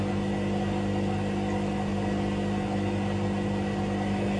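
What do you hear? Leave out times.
A laundry machine's motor running with a steady hum.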